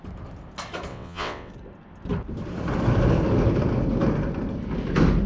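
A few metallic clicks of a padlock being unlocked, then a corrugated steel roll-up storage-unit door rattling loudly as it is raised for about three seconds, stopping suddenly near the end.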